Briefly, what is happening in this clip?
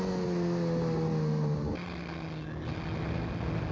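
Ariel Atom's engine heard onboard under hard driving: the revs climb and drop repeatedly as it pulls through the gears, with brief dips at the shifts.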